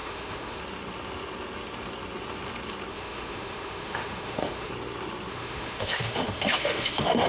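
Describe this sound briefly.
Hands working wet raw ground-meat mixture in a stainless steel mixing bowl and rolling it into meatballs: soft, squishy handling over a steady faint hiss.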